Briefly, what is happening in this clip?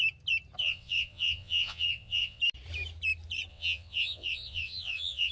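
Young ducklings peeping in bouts of rapid, high-pitched peeps.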